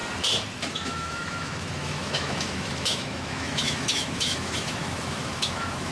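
Hot oil sizzling in a wok: a steady hiss with irregular sharp crackles and pops.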